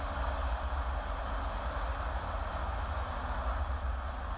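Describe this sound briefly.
Steady road noise from a car driving on asphalt, heard inside the cabin: tyre roar over a constant low rumble.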